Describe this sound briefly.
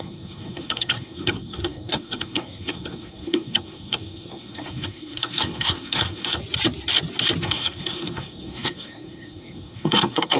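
Hard plastic trim parts of a BMW X5 E53's cabin air filter housing being handled and fitted by hand: clusters of clicks, taps and rattles with pauses between.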